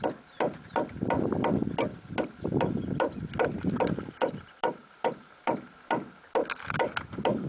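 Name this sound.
hatchet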